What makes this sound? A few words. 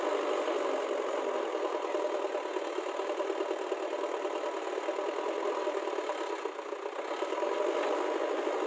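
backhoe loader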